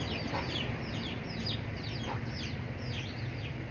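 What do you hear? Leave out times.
Birds calling.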